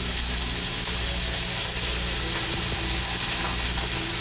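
Food sizzling in a hot frying pan: a steady hiss with a few faint pops.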